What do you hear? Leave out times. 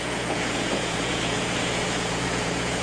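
Running noise of a steam-hauled passenger train heard from inside a coach: a steady rumble of wheels on rail.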